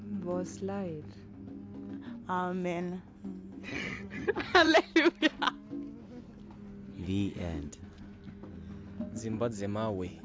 What you are listening to is an impromptu sound piece produced by the audience of a workshop event at the Goethe Zentrum/ German Society in Harare. We edited it together in the open source software Audacity and uploaded the track to the All Africa Sound Map.
The workshop was addressing the possibilities of sharing multimedia content online and introducing a forthcoming film- and media project for women in Bulawayo.
The track is also archived here:
Harare, Zimbabwe, 2 November